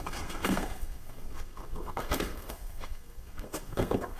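Cardboard box and its inner flaps being opened by hand: a handful of short cardboard taps and rustles, the sharpest about halfway through.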